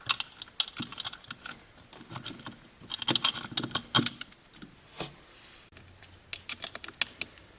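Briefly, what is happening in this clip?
Metal hardware and hand tools being handled: irregular clinks and rattles of bolts, nuts and wrenches.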